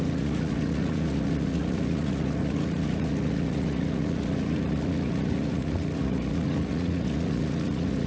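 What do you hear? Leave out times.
Long-tail boat engine running at a steady, unchanging speed: a constant drone.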